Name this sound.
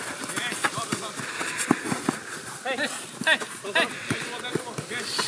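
football kicks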